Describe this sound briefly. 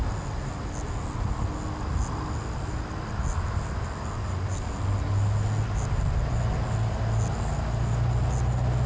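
Crickets trilling steadily at a high pitch.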